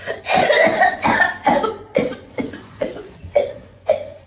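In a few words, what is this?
cough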